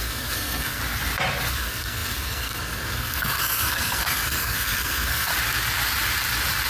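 Sliced apples with sugar and butter sizzling in a stainless steel skillet over a gas flame while a metal spoon stirs them, clinking against the pan. The sharpest clink comes about a second in and another near the end; the sizzling grows louder about three and a half seconds in.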